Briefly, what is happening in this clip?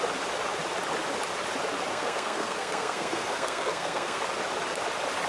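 Steady rushing of a forest river.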